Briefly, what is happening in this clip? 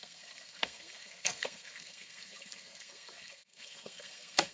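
A machete chopping into green bamboo poles: sharp knocks at uneven spacing.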